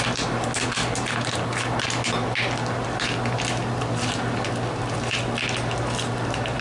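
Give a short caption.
Plastic conditioner sachet crinkling as it is squeezed out over a plastic bowl, with a spoon scraping and clicking in the bowl. Irregular crackles and clicks keep on throughout, over a steady low hum.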